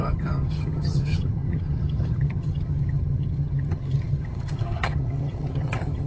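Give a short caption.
Car cabin noise while driving at town speed: a steady low rumble of engine and tyres heard from inside the car.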